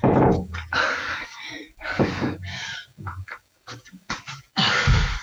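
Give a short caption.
A woman breathing hard in short, irregular noisy exhalations while doing commandos, walkouts and shoot-throughs on an exercise mat, with dull thumps of hands and body landing on the mat.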